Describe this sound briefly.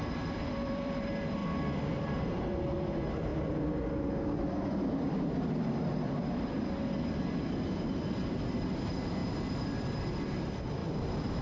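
F/A-18 jet engines running: a loud, steady rush of engine noise.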